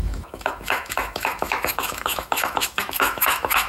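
Metal spoon stirring a flour-and-water batter in a small stainless steel bowl, knocking against the bowl's side in a quick run of light clicks, about five a second, starting about half a second in.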